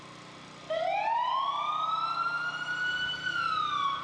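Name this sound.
siren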